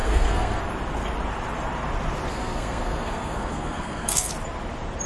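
Road traffic noise: a steady low rumble of passing vehicles, with a short high hiss a little past the middle.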